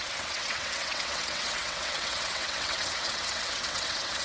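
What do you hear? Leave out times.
Honeycomb-cut pork belly, shiitake and oyster mushrooms, garlic and green onion sizzling steadily in a frying pan.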